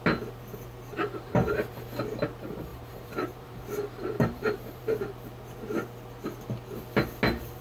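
Silver-plated metal goblet being scrubbed with a small handheld scrubbing pad: uneven rubbing strokes broken by sharp clicks and knocks, the loudest about a second in and again near the end.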